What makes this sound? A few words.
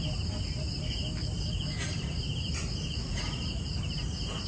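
insects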